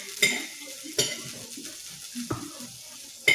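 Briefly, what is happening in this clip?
Meat sizzling on the hot top plate of a tabletop raclette grill, a steady hiss, with repeated clicks and taps of chopsticks and cutlery against the grill and plates.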